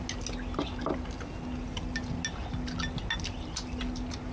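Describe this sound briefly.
Chopsticks and spoons clicking and clinking against small ceramic bowls as several people eat, scattered light clicks with a couple of louder knocks, over a faint steady hum.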